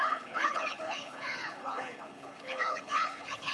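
Spectators' chatter, with high children's voices talking and calling out over one another.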